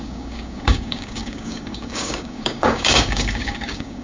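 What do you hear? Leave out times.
Metal tools and parts being handled on a workbench: a series of irregular sharp clinks and knocks.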